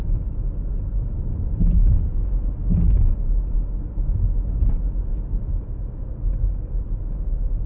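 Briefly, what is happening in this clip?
Road noise inside a moving car's cabin: a steady low rumble of tyres and engine at cruising speed.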